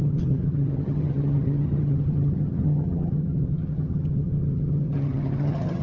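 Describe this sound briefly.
Japanese performance car engines, among them a Nissan 350Z and a Subaru Impreza, pulling away at low speed one after another, the drivers blipping the revs several times so the engine note rises and falls.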